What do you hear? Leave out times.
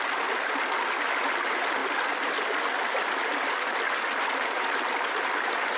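Small woodland waterfall: a shallow stream spilling over a low rock ledge into a pool, giving a steady, even rush and splash of falling water.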